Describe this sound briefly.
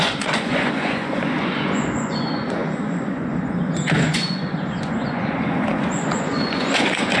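Ares Striker 01 spring bolt-action airsoft sniper rifle firing through a homemade silencer packed with floral foam.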